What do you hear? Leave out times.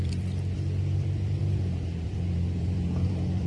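A motor running steadily at idle, a low even hum.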